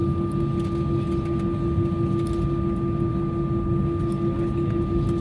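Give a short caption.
Cabin noise inside an Airbus A320 while it taxis: the engines and airflow give a steady hum with a constant mid-pitched tone and a low rumble beneath.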